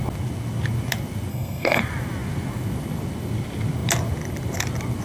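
A few sharp clicks from handling a fishing rod and reel, the loudest about two seconds in and another about four seconds in, over a faint steady low hum.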